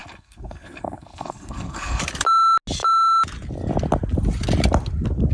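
Two short censor bleeps, one flat beep-tone each about a third of a second long, close together about two and a half seconds in, laid over a swear word. Around them are irregular scraping and clattering of boots, hands and trekking poles on granite rock, growing louder in the second half.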